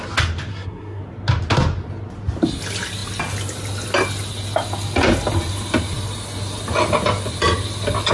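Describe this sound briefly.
Dishes washed by hand at a kitchen sink.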